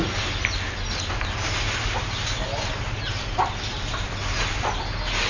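Chickens clucking now and then, faint and sparse.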